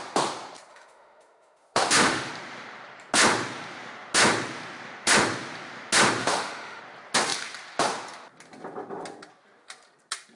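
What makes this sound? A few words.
rifle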